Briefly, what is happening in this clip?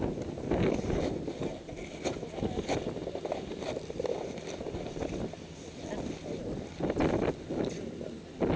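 Gloved hands strapping boots into snowboard bindings: irregular rustling and scraping of gloves, straps and boots against the board and snow.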